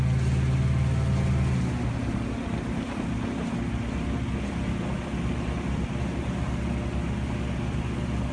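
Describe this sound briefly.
Airboat engine and propeller running at speed, a loud steady drone.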